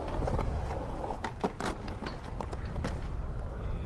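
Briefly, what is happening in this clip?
Skateboard wheels rolling on concrete, a steady rumble, broken by several sharp clacks of the board hitting the ground.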